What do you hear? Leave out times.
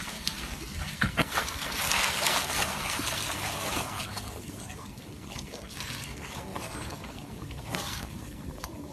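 Small waves lapping and splashing against a lakeshore, swelling and fading unevenly, with a faint steady low hum underneath.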